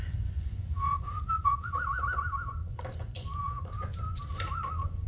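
A person whistling a slow, warbling tune in two phrases, the pitch wavering up and down, over a steady low rumble. A few faint clicks fall between the phrases.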